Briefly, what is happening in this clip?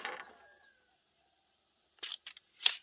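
Sharp, irregular knocks and chops of bamboo being cut with a machete and handled, some loud, some light.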